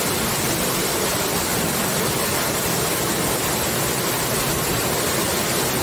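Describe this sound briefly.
Waterfall rushing: a steady noise of falling water.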